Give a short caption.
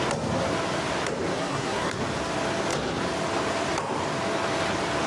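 Meat cleaver chopping through a white-streaked grouper on a chopping block.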